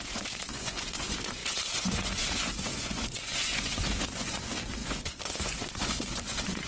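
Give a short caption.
Glitter-coated blocks of gym chalk crushed by hand: a dense, continuous crunching and crumbling made of many small cracks.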